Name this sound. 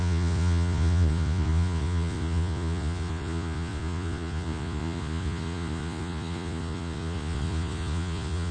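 combine harvester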